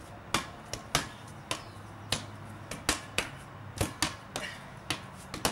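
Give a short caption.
Red rubber playground ball in a handball rally, slapped by hand and bouncing on a concrete patio.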